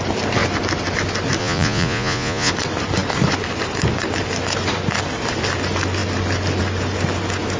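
Guinea pig chewing and tearing leafy greens: faint, quick crisp crunches and clicks, thickest in the middle.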